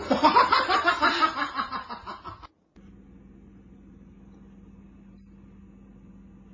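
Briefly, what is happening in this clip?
A low boom dies away.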